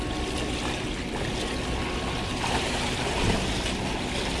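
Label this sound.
pool water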